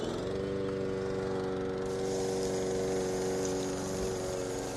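Small electric motor of a miniature model rice thresher switched on and spinning up, then running steadily with a whine as it turns the threshing drum.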